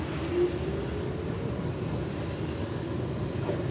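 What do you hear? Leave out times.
Keihan 600-series electric train cars at a station.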